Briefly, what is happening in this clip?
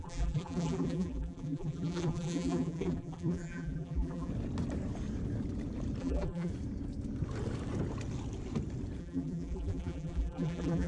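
Wind rumbling on an action camera's microphone over the sound of river water, a steady noise without a break.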